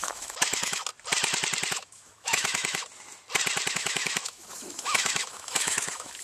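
An airsoft rifle firing full-auto in about six short bursts, each a rapid rattle of shots lasting half a second to a second, with brief pauses between.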